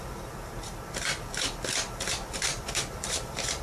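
Tarot cards being shuffled by hand: a run of short, sharp clicks, about three or four a second, starting about a second in.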